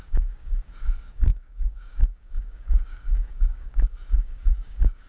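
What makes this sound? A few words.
footsteps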